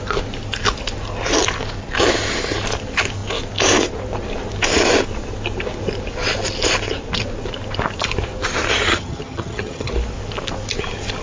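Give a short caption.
Close-miked chewing and biting of sauce-glazed tripe-wrapped lamb, full of wet smacks and sharp clicks at an irregular pace, over a steady low hum.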